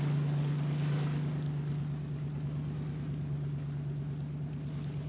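A motorboat's engine running steadily under way, a low, even drone, heard from inside the boat's cabin, with a wash of water and wind noise over it.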